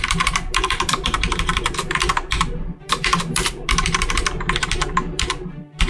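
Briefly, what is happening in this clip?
Computer keyboard being typed on.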